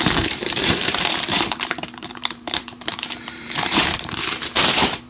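Clear plastic bags crinkling as bagged model-kit runners are handled and shuffled, in an irregular crackle that stops shortly before the end.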